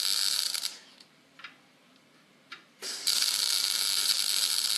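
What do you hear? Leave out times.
MIG welder welding a steel chassis joint in short runs.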